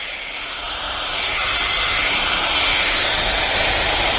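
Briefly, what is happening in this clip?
Corded electric rotary polisher running with its pad pressed on a car's painted back door.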